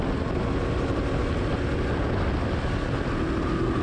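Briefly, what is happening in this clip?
Go-kart engine running at speed, heard from on board the kart, its note rising and falling over and over as the revs climb and drop.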